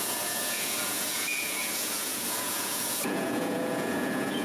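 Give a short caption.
CNC machining centre milling a welded aluminium bicycle frame: a steady cutting noise with several steady machine tones, under a loud hiss of coolant spray.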